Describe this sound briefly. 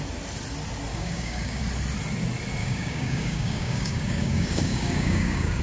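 Street traffic with motorbikes and cars passing, a steady low rumble, with a few sharp knocks of a cleaver chopping on a wooden chopping block.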